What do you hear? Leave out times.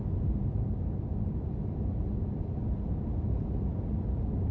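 Car driving along a paved highway at speed: a steady, low rumble of tyres on the road and engine, heard from inside the car.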